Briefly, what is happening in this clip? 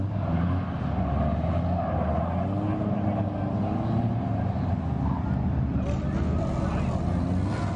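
Cars drifting on tarmac: engines revving up and down in quick waves as the throttle is worked through the slides, with tyre squeal coming and going.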